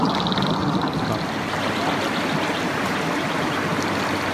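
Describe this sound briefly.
Creek water running and splashing over rocks, a steady even rush.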